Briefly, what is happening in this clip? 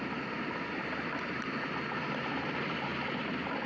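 Distant jet airliner taking off on a wet runway.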